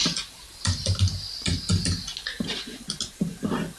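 Typing on a computer keyboard, with mouse clicks: a run of irregular, light key taps.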